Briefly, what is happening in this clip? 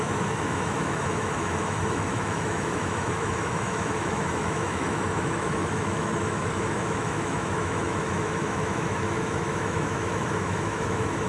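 Steady flight-deck noise of a jet aircraft in cruise at 35,000 ft: an even rush of airflow and air conditioning with a few faint steady hums.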